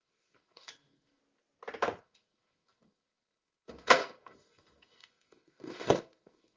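Rummaging in a cardboard box: three short rustles and scrapes of cardboard and the things inside being handled, about two seconds apart, with a lighter knock near the end.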